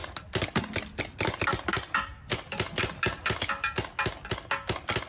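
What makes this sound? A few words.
paintball gun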